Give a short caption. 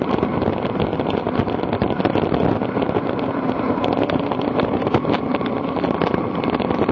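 Steady rush of wind and road noise picked up by a camera mounted on a bicycle descending a mountain road, with a constant scatter of small ticks and rattles from the bike and mount.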